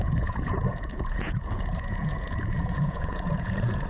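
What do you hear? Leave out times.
A motorboat's engine running steadily with a held whine that drifts a little in pitch, over rushing, gurgling water.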